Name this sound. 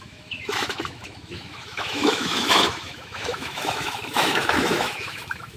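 water splashing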